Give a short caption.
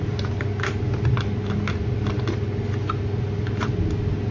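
Irregular small metallic clicks and taps of pliers working on a power-supply board, loosening the fastening that holds a bridge rectifier to its heatsink, over a steady low hum.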